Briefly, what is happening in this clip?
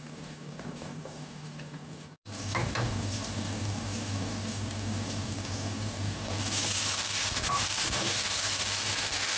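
Garlic and carrot slices frying in oil in a stainless steel wok, with a wooden spatula now and then tapping and scraping against the pan over a low hum.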